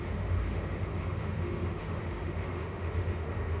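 Schindler 3300 elevator car travelling upward between floors, heard from inside the cab: a steady low rumble of the car running in the shaft.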